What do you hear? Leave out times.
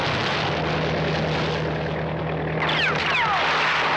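Battle sound: engines droning under continuous gunfire and explosions.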